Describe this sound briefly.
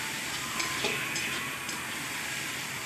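Tomatoes and spices sizzling in oil in a large metal kadai while a spatula stirs them, scraping and tapping against the pan in scattered clicks.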